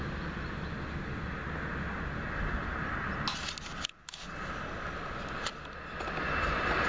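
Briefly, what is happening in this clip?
Passenger train of Swiss EuroCity coaches running through the station at speed.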